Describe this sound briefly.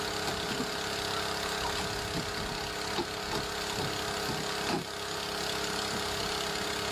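Fishing boat's inboard engine running steadily at low revs. Frequent short, irregular knocks come over it, from fish landing on the wooden deck.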